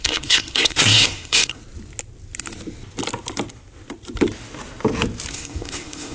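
A cordless drill-driver running in a few short bursts in the first second and a half, backing a screw out of a welding machine's back panel. After that come scattered light clicks and rustling as the plastic panel and the cable are handled and pulled away.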